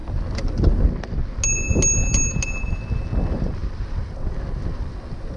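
A bicycle bell rung four quick times about one and a half seconds in, its ring hanging on briefly after the last strike. Underneath is the steady rumble of wind on the microphone and the rattle of riding.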